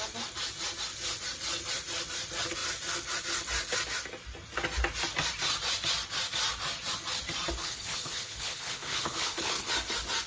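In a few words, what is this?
scrubbing brush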